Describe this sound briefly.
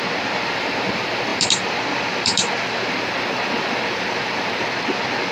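Computer mouse clicking: about six short, sharp clicks spread out with pauses between, several heard as a quick press-and-release pair, over near silence.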